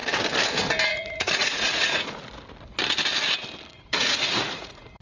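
A steel digging tool driven three times into rocky soil beside a shrub's root ball, each stroke a sudden, gritty scrape with metallic clinks from stones against the blade.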